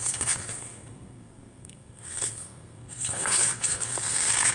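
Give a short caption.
Paper and card rustling and crinkling as a handmade journal is handled: a card and tag slid out of a tuck spot and pages turned.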